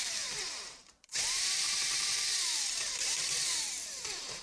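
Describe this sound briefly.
Small cordless electric screwdriver whirring as it backs out laptop heatsink screws, in three runs.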